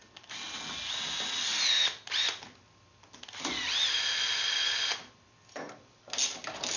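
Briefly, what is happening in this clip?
Nuts being tightened onto bolts with a hand ratchet.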